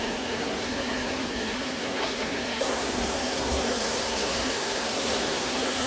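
Steady hum and airy hiss of rotational moulding machinery running, with faint steady tones and a couple of light knocks near the end.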